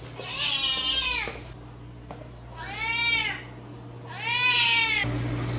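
A house cat meowing three times, drawn-out calls of about a second each that rise and fall in pitch. Near the end comes a second of steady hiss.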